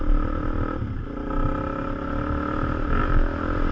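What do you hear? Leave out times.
Enduro motorcycle engine running as the bike is ridden off-road, its pitch and level shifting several times with the throttle, with a few knocks and clatters over rough ground.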